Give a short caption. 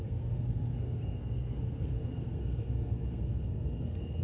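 Turboprop airliner engines at takeoff power, heard from inside the cabin during the takeoff roll: a loud, steady propeller drone with a deep hum underneath.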